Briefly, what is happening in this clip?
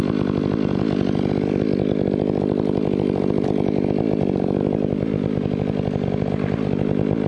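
Stihl MS 500i chainsaw running at full throttle under load, buried in a cut through a thick pine trunk.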